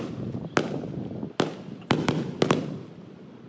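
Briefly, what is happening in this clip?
Aerial fireworks shells bursting.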